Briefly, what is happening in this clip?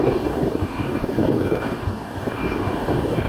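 Hidromek 102B backhoe loader's diesel engine running under load, revving up in repeated surges as it pushes and moves earth.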